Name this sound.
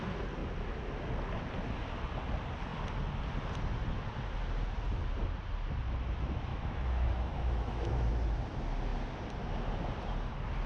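wind noise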